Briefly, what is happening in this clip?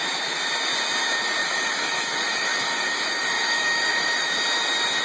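Airbus A300 turbofan engine running on the ground: a steady, loud rush of noise with a high whine that creeps slowly upward in pitch.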